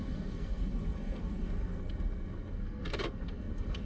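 Vehicle driving, with a steady low rumble of engine and tyres and a brief sharp sound about three seconds in.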